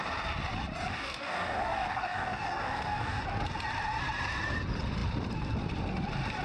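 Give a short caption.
Motorised off-road bike ridden fast down a rough dirt trail: its motor note rises and falls with speed over a constant rumble of wind and tyres on dirt.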